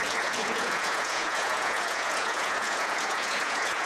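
Audience clapping in a loud, steady round of applause.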